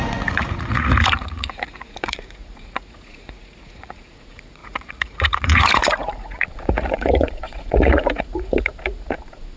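Water sloshing and splashing against an action camera's waterproof housing at the waterline, in irregular bursts with small clicks and taps in between, loudest about five and a half seconds in.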